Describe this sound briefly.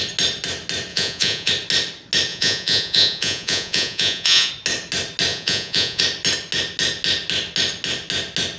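Light blacksmith's hammer tapping a .50 BMG brass shell casing on an anvil, drawing in the neck.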